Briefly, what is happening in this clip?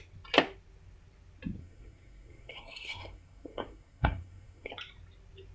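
Irregular small clicks and light knocks as a table fan's plastic-cased motor capacitor is worked out of its metal strap clamp and its wires are handled, with a few sharper knocks among them.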